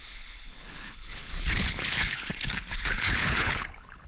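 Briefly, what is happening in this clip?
Seawater splashing and sloshing around a foam soft-top surfboard moving through small surf, heard right at the water's surface.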